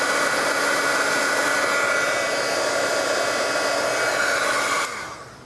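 Craft embossing heat gun running, a steady blowing whir with a few held whining tones, melting embossing powder on a stamped card. About four and a half seconds in it is switched off and winds down quickly.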